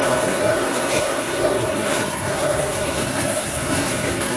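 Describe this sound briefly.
Steel coil processing line with flying shear running: a steady machine hum with several held tones over a hiss, broken by a few brief knocks.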